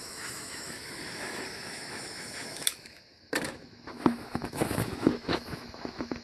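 A handheld heat gun blows steadily while shrinking heat-shrink tubing over a crimped wire splice, then switches off with a click about two and a half seconds in. Irregular knocks and handling clatter follow for about three seconds.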